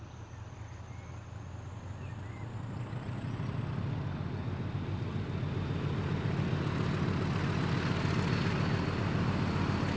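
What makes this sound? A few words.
diesel locomotive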